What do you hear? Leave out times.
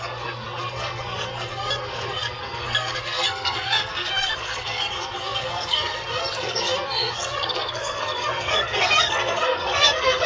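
A cliff colony of black-legged kittiwakes calling: a dense, continuous din of many overlapping calls.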